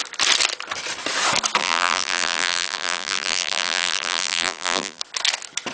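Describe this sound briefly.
Clear cellophane plastic bag crinkling as it is handled, in quick, irregular bursts of crackling with short pauses between them.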